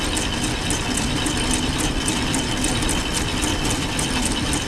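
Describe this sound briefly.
K'nex plastic model four-cylinder engine running steadily under solar-powered drive: rapid, even clicking of plastic gears and linkages over a constant motor hum.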